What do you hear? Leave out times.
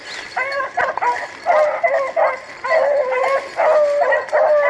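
Hunting hounds barking and baying in fast runs, the cry of dogs on a rabbit's trail.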